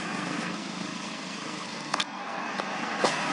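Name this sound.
outdoor ambience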